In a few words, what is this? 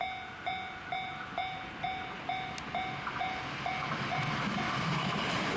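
crossing bell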